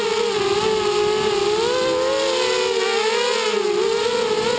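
FPV quadcopter's motors and propellers whining, heard close from the onboard camera, the pitch rising and falling with the throttle and at times splitting into several close tones as the motors run at different speeds. The whine breaks off abruptly at the very end.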